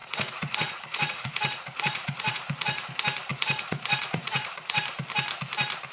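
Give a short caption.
Hand air pump worked in fast, even strokes, each with a rush of air, pumping up the pressure bottle of a toy air-engine car. A few clicks and a short rustle come first.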